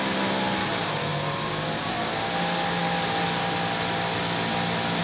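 Greenworks Pro 3000 PSI electric pressure washer running with the trigger held: its brushless induction motor and pump hum under the loud hiss of water forced through a pressure-gauge nozzle. The hum's pitch dips slightly about half a second in, then holds steady as the pressure settles.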